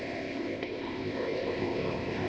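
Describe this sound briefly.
Racing car engines rising and falling in pitch as they brake, shift down and accelerate again, one car after another. Several close passes bring short louder bursts.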